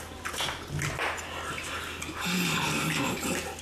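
Eating sounds from sauce-covered chicken wings being chewed and sucked off the bone: wet mouth smacks, two sharp ones about half a second and a second in, then a low hummed vocal sound for about a second past the middle.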